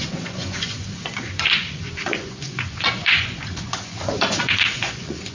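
Snooker shot: the cue tip clicks against the cue ball and, a moment later, the cue ball clacks into a red, with another sharp ball click over a second later, over a low room hum.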